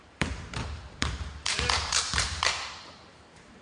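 Basketball bouncing on a wooden gymnasium floor, about eight sharp bounces over the first three seconds, as the ball is dribbled at the free-throw line.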